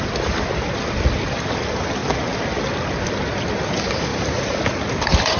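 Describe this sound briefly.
Steady rushing outdoor ambience.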